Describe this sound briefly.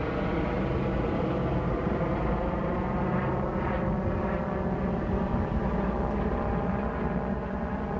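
Steady engine drone, a constant hum of several pitches at an even level.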